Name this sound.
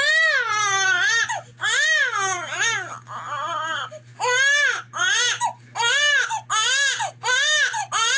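baby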